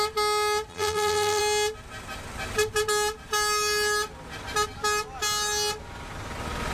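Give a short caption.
Truck air horn honked over and over: fast strings of short toots mixed with longer held blasts, all on one pitch. A diesel truck engine rumbles underneath.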